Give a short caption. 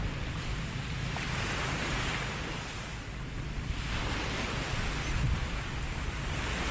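Small surf waves washing onto the beach.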